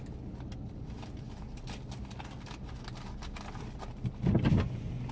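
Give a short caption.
Dodge Grand Caravan engine idling steadily, heard from inside the cabin, with raindrops tapping on the windshield and roof.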